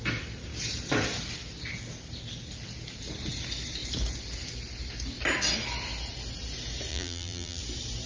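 Kitchen clatter: a few sharp clinks and knocks of metal utensils and dishes, the loudest about five and a half seconds in, over a steady hiss of oil sizzling in a hot skillet.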